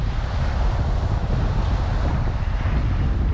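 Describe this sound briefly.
Wind buffeting the microphone, a loud steady low rumble.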